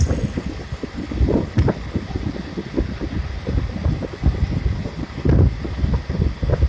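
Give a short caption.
Wind buffeting the microphone in irregular low gusts while riding along a road.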